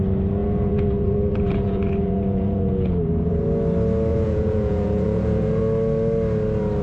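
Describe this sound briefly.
Side-by-side UTV engine running as it drives along a dirt trail, heard on board, its pitch rising and falling gently with the throttle.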